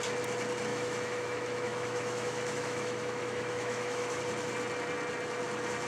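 Clausing metal lathe running steadily under power during a light clean-up pass on an external Acme thread, with a constant machine hum carrying one steady tone.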